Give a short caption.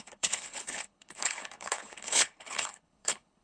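Small metal charms and beads clicking and rattling against each other and the plastic compartments of an organiser box as a hand rummages through them.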